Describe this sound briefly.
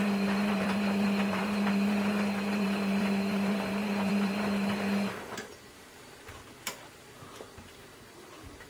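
Front-loading washing machine's drum motor turning the wash: a click.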